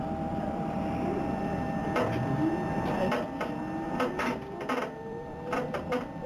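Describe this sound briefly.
LAZ E301 trolleybus in motion.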